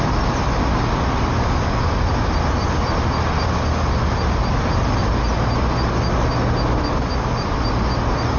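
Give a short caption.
Steady low rumble of road traffic, with a steady high hiss above it.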